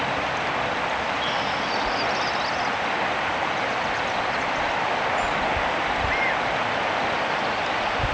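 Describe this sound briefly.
Steady rush of river water. Faint, short, high bird chirps come in a few times over it.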